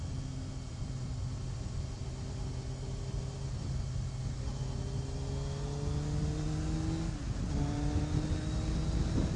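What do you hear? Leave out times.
Yamaha YZF600R's inline-four engine accelerating onto the highway.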